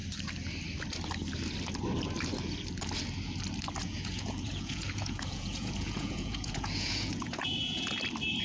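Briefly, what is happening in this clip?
Bare feet squelching and sloshing through soft mud and shallow water in irregular steps, with small splashes.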